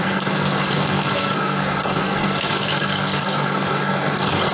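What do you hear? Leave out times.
Kitchen faucet running in a steady stream into a stainless-steel sink, the water splashing over flowers being rinsed by hand.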